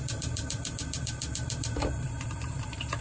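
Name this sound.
chopping and frying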